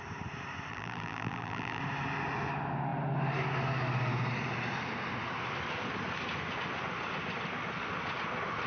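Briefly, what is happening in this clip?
WDG-3A ALCO diesel locomotive, with its 16-cylinder ALCO 251 engine, running hard past at close range.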